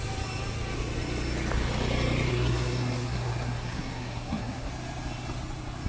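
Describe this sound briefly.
7-inch FPV quadcopter's motors and propellers buzzing in flight, the pitch wavering up and down with the throttle.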